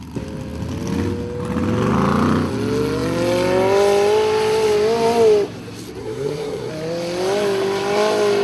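Formula Offroad buggy's engine revving hard at full throttle as the buggy charges up a steep sand hill. Its pitch climbs for the first few seconds, cuts out abruptly about five and a half seconds in, then revs back up and holds high.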